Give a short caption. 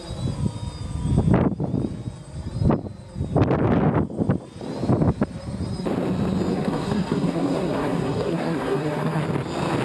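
Electric quadcopter drone's motors and propellers whining as it lifts off, the pitch shifting with throttle, with several loud gusty bursts as it climbs.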